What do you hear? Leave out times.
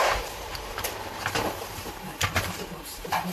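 Plastic clicks and knocks from the floor-nozzle housing of an AEG CX7 stick vacuum as it is handled and fitted together.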